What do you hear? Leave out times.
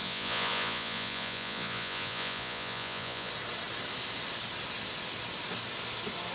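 2200 W fiber laser cutting machine cutting steel sheet: a steady hiss from the cutting head as it burns through the plate.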